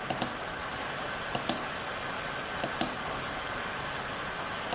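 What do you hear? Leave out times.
Computer mouse button clicking.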